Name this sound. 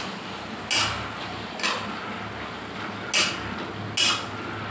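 spatula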